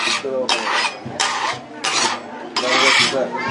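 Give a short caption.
Metal spatulas scraping and clacking on a flat-top griddle as fried noodles (mie goreng) are turned and scraped.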